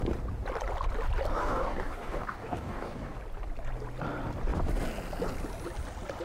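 Footsteps and scrapes on loose rock and dirt as someone scrambles along a rocky shoreline, small stones crunching at irregular intervals, with a louder crunch about four and a half seconds in.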